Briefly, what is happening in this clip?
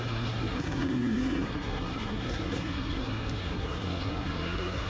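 KTM two-stroke dirt bike engine revving up and backing off over and over. The pitch climbs under throttle and drops away each time the throttle is shut.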